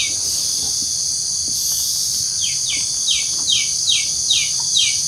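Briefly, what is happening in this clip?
Steady high-pitched drone of insects.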